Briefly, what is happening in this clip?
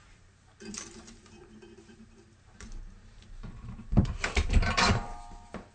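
Handling noises on a soldering bench: scattered knocks and clicks.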